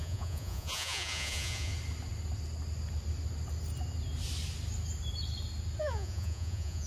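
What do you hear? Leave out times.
Outdoor ambience with a steady low rumble and scattered short bird calls, among them a few quick falling notes.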